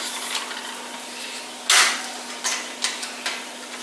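A steel-wire snare frame with a wooden board being handled and set down: one sharp knock about two seconds in, then a few light clicks.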